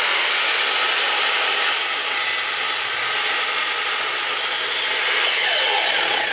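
Makita sliding compound miter saw starting up and crosscutting two red cedar boards at once, a loud steady cutting noise. Near the end the blade comes out of the wood and winds down, the sound falling away.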